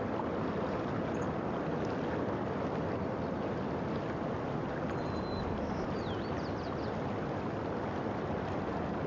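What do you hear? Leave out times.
Shallow mountain stream running over rocks, a steady rushing flow.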